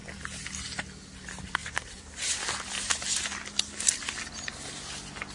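Footsteps through grass and low scrub: irregular rustling and crackling as the walker's legs push through the vegetation.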